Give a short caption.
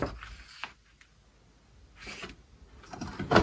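Creative Memories sliding-blade paper trimmer cutting strips from stacked patterned paper: a few clicks and knocks as the paper is lined up and the blade carriage set.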